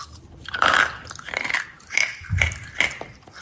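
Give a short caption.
Close-up mouth sounds of eating a thick, creamy paste off a spoon.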